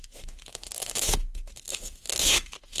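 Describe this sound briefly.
Velcro hook-and-loop circles being peeled off a hook-and-loop board one after another.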